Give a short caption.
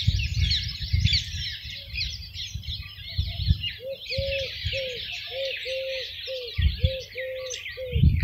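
Many small birds chirping in a dense, busy chorus.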